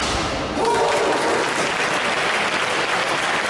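Spectators applauding in a sports hall: the clapping starts just after a knock and swells about half a second in, with a short shout from the crowd.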